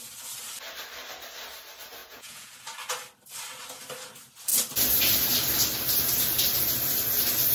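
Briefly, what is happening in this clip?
Hands rubbing and working shampoo lather into wet hair, a soft uneven rubbing.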